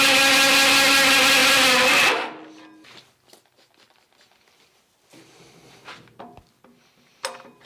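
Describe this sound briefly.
Electric drill running a hole saw through the steel plate of a bulldozer's front guard.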